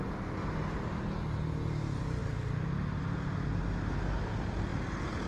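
Steady road traffic noise, with motor vehicle engines running close by.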